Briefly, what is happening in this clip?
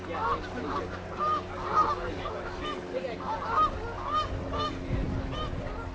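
A flock of waterfowl calling, many short honking calls from several birds overlapping, over a steady low hum.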